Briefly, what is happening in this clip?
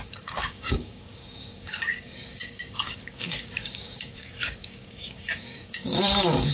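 Chopstick poking down into a glass mason jar packed with dressed tomato, cucumber and onion slices: scattered light clicks and knocks against the glass with soft squishes of wet vegetables.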